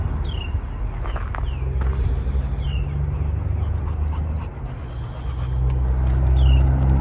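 A boxer dog panting over a steady low hum. A few short bird chirps, each sliding downward, come in now and then.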